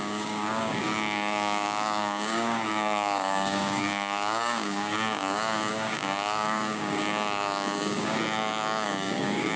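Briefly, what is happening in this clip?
DA-35 single-cylinder two-stroke gasoline engine and propeller of a large radio-controlled Yak 54 aerobatic plane, the pitch rising and falling with throttle through the manoeuvres.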